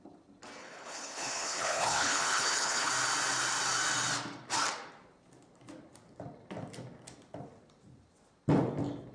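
Cordless drill with a wood bit boring through a strip of plastic: the motor spins up about half a second in, runs steadily under load for about three and a half seconds, then stops. Scattered light knocks and clicks follow, with a louder knock near the end.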